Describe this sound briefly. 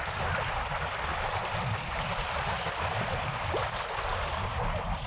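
Water washing against a rocky lakeshore.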